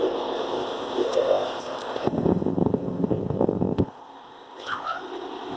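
Honeywell tower fan running with a steady airy hiss. About two seconds in, its airflow buffets the microphone with a louder rumbling gust, which cuts off about three and a half seconds in and leaves a quieter hiss.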